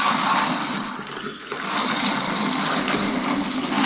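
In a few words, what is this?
water flow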